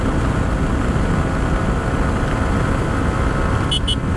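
Yamaha R15 V4's 155 cc single-cylinder engine running steadily at high highway speed, under heavy wind rushing over the helmet microphone. Two brief high pips sound about four seconds in.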